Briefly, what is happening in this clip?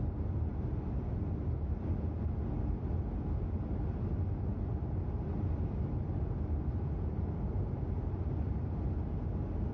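Steady road noise inside a car cruising at speed on a dual carriageway: a low, even drone of tyres and engine heard through the cabin.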